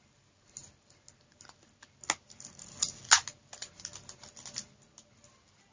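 Small plastic clicks and light clatter from lipstick tubes and caps being handled. A few scattered clicks give way to a busy run of clicking in the middle, with one sharp click at its loudest.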